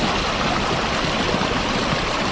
Sound effects > Natural elements and explosions
Small Waterfall in a park
Recorded in a park in Lviv, this gentle waterfall sound captures a peaceful, natural flow. Shared for ambient creators and nature lovers. Enjoy!
nature, waterfall, field, calming, forest, sounds, stream, ambient, recording